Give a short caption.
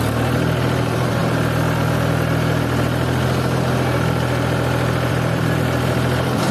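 Diesel tractor engine running at a steady pace as the tractor drives along a dirt track, heard from the driver's seat close to its upright exhaust stack.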